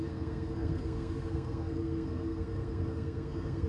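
Cabin noise inside an Airbus A220 rolling on the ground after landing: a steady low rumble with an even engine hum from its Pratt & Whitney PW1500G turbofans.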